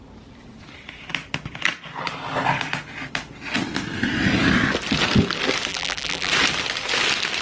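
Styrofoam delivery box being opened, with a few sharp clicks about half a second in, then clear plastic bread bags crinkling as they are handled and lifted out, with two soft thumps.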